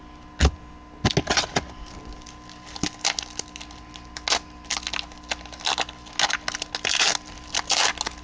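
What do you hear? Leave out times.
Trading-card packs and cards being handled.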